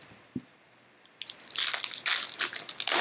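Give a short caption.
Baseball card pack wrappers being torn open and crinkled by hand, in four bouts of crackling, with a few light clicks and taps before the first.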